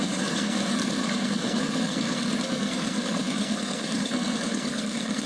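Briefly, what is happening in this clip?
Engine of a site concrete mixer with a hoist running steadily.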